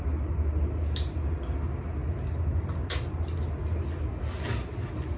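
A fork clicking against a plate a few times while someone eats, the sharpest click about two and a half seconds in, over a low steady hum.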